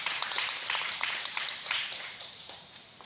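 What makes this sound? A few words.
audience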